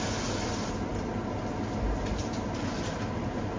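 Hot water poured from an electric kettle into a pan of garlic frying in hot coconut oil, hissing and sizzling loudly at first and dying down after about a second, over a steady low rumble.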